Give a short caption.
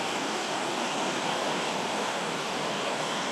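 Rocky stream running over small cascades between boulders: a steady, even rush of water.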